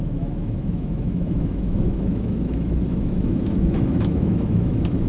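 Steady low rumble of road and engine noise heard inside a moving car's cabin, with a few faint clicks between about three and a half and five seconds in.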